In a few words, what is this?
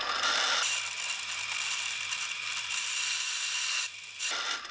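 power tool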